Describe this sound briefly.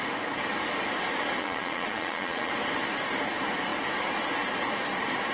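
LPG brazing torch, a MAPP-gas substitute, burning steadily with a constant loud rushing hiss as its flame heats a steel tool blank and carbide tip for brazing with copper wire.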